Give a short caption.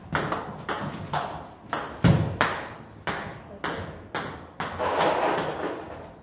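A long table tennis rally.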